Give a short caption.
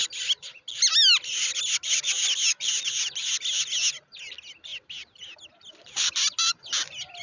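Black drongo nestlings begging for food with bursts of rapid, harsh, high-pitched chattering calls.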